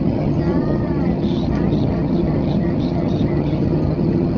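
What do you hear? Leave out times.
Steady, loud cabin drone inside an Airbus A320 in flight: engine and airflow noise, strongest in the low end.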